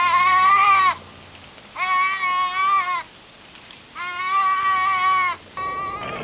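A sheep bleating in distress as wolves bite into it: three long bleats of about a second each, then a short one about five and a half seconds in. Near the end, a rough, noisy sound.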